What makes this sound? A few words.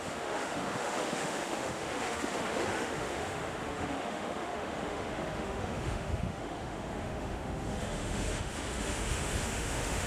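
aircraft engine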